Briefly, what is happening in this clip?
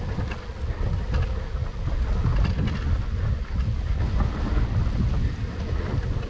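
Electric mountain bike (a Trek Rail) descending a dry dirt trail: steady wind buffeting on the camera microphone over tyre rumble, with frequent rattles and knocks from the bike over bumps.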